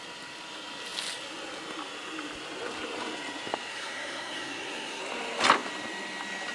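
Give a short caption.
Scale RC crawler's electric motor and geared drivetrain whining steadily at crawling speed, with scattered clicks and now and then a sharp knock as the tyres and chassis bump and scrape over loose rocks.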